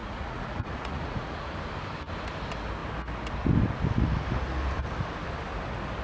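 Steady outdoor street ambience, an even wash of noise, with a gust of wind buffeting the microphone about three and a half seconds in.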